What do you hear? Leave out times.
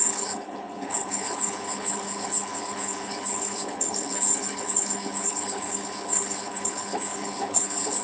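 Mini lathe cutting with a grooving/parting tool.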